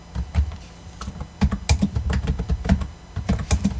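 Typing on a computer keyboard: a rapid run of key clicks that starts about one and a half seconds in, after a couple of isolated taps.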